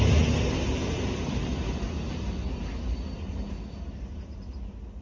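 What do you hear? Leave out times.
EN71 electric multiple unit passing close by, its wheels running over the rails.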